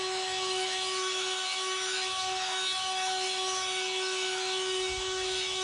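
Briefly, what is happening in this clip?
Vonroc oscillating multi-tool with a triangular sanding pad running steadily and sanding weathered wooden planks: a steady buzz at one pitch over the scratching hiss of sandpaper on wood.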